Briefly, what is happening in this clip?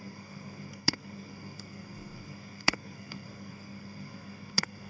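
Computer mouse button clicking.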